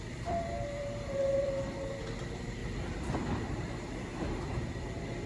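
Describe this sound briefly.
New York City subway train running in an underground station.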